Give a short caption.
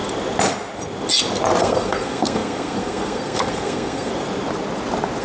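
Metal bar clamps being fitted and tightened on a glued wooden box: a handful of sharp metallic clicks and clinks as the clamp bars and jaws knock and slide, over a steady background hiss.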